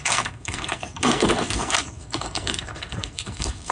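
Small clear zip-top plastic bags crinkling and rustling as they are handled, in a few short bursts with some sharp clicks.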